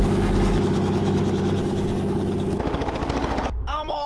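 A helicopter running close by, its rotor making a fast, steady chop; the sound cuts off abruptly shortly before the end.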